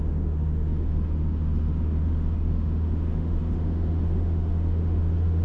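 Vehicle engine running at a steady speed while riding along a road: a loud, even low hum that does not change in pitch.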